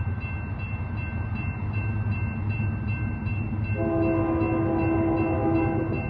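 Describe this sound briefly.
Approaching Union Pacific freight locomotive sounding its air horn.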